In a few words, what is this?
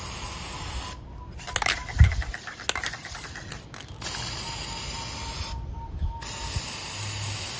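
aerosol spray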